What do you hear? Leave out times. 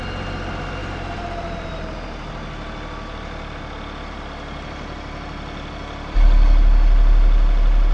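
Tractor engine running steadily while it carries a load on its pallet forks.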